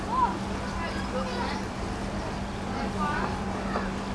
Ptuj, Slovenia - overlooking ptuj
overlooking the town of ptuj from the hilltop castle. ptuj seems to be under construction in every direction - you can hear hammers and bulldozers from all over town.